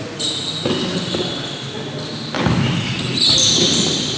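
Indoor futsal play echoing in a large hall: a ball kicked with a sharp knock about halfway through, and high squeaks from players' shoes on the court floor, loudest near the end.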